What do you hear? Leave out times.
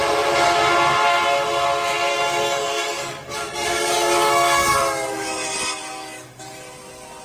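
Diesel freight locomotive's air horn sounding a chord: a short blast.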